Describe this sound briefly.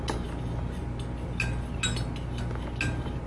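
A utensil clinking against a glass measuring cup while the melting wax and oils in a stovetop double boiler are stirred: about a dozen sharp, irregular taps.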